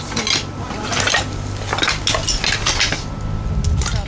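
Loose slate pieces clinking and knocking against each other underfoot as people shift on a slate scree slope: a string of short, sharp clinks, a few early on and several close together in the second half.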